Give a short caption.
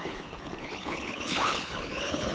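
Bezgar HM124 brushless RC car's motor whining up in three short throttle bursts while its tyres spray through a muddy puddle, running on a 3S LiPo pack.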